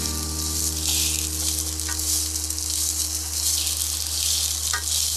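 Green pepper and komatsuna stems sizzling in hot oil in a frying pan while being stir-fried with chopsticks, with a couple of light clicks of the chopsticks against the pan.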